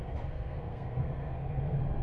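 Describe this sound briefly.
Running noise of a Dubai Metro train, heard inside the carriage as it travels along the elevated line: a steady low rumble with a droning hum.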